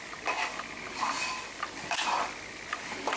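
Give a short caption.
Metal spoon stirring protein powder into cooked oatmeal in a ceramic bowl, with irregular scrapes and clinks against the bowl's sides.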